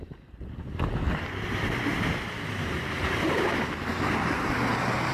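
Chevrolet Tahoe's V8 engine running hard as its wheels spin in mud and slush, with a loud rush of spraying mud and slush that sets in about a second in.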